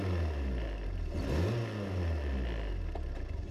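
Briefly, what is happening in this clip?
Open-wheel race car engine heard close up from its onboard camera, starting.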